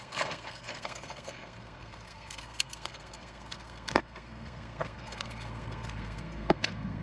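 Soil being knocked and shaken off a succulent's roots: sharp taps and clicks as the plant and its root ball are handled, with loose soil crackling. A low steady hum comes in about halfway through.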